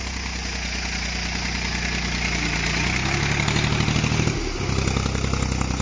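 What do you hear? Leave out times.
Mahindra 275 DI tractor's three-cylinder diesel engine running while pulling a spring-tine cultivator through dry soil.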